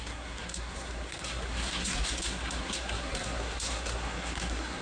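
Hard plastic toy parts clicking and rattling as a Transformers Siege Megatron figure in tank mode is handled and a weapon is fitted to its side: a scatter of small sharp clicks over a low steady hum.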